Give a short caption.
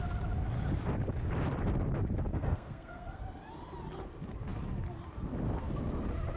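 Heavy wind buffeting the microphone while riding a Sur-Ron electric dirt bike, with the electric motor's faint whine rising and falling in pitch as the speed changes.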